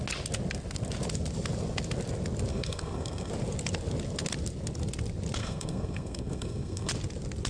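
Wood fire crackling in a fireplace: a steady low rumble of burning logs with scattered sharp pops, the loudest a little before five and a half seconds in and twice more near the end.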